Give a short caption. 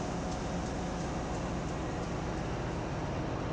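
Steady machinery noise of the electric turning gear driving its worm against the flywheel teeth, slowly turning the MAN B&W 6S60MC-C six-cylinder two-stroke crosshead main engine, over the constant hum of the engine room's running diesel generators.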